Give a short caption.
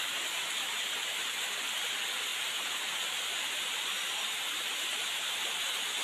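Small waterfall of modest flow splashing down a rock face into a shallow pool: a steady, even rush of falling water.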